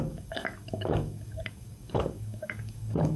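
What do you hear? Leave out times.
Close-miked chewing and biting of soft chocolate cream bread.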